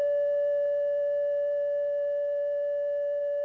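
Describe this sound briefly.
Steady reference test tone from a videotape's colour-bar segment.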